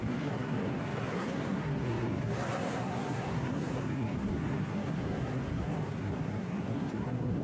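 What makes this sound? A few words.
ocean waves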